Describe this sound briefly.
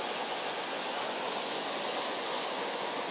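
A small waterfall pouring into a pool.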